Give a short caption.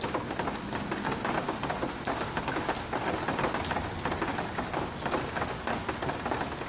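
Steady rain falling during a thunderstorm, with many sharp ticks of drops striking nearby surfaces.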